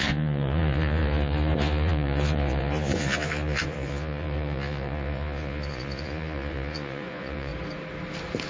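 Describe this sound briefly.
Low steady hum of a hangar.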